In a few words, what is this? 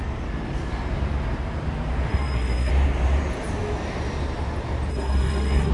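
rumble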